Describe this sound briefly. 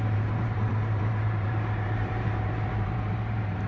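Steady low drone of a car's engine and road noise heard from inside the cabin while driving.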